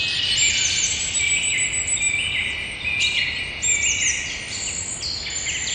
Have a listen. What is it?
Soundscapes > Nature
Forest atmosphere 005(localization Poland)
rural, Poland, ambient, soundscape, atmosphere, ambience, calm, field-recording, birds, birdsong, forest, peaceful, background, natural, nature, environmental, European-forest, outdoor, wild